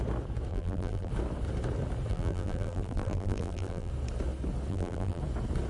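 Wind rumbling on the microphone, with faint scattered ticks and clicks over it.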